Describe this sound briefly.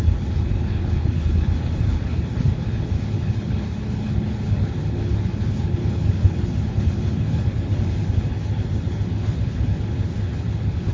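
Airliner cabin noise during the takeoff roll: a loud, steady low rumble from the engines at takeoff power and the aircraft running down the runway, with faint steady whining tones above it.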